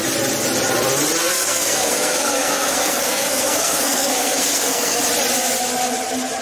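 A full field of Formula 1 cars, each with a 1.6-litre turbocharged V6 hybrid engine, accelerating hard from a standing start, many engine notes overlapping and climbing in pitch as they pull away.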